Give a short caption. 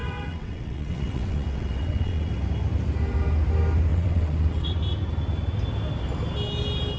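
Busy city road traffic: engines running steadily, with many short horn honks from the passing vehicles.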